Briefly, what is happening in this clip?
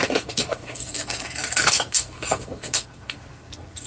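Wavy-edge craft scissors snipping through paper card in a run of short, crisp cuts, irregularly spaced with brief pauses between.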